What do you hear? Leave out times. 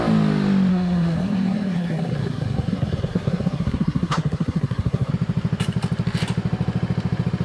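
Honda Ruckus scooter's small engine slowing as it pulls up.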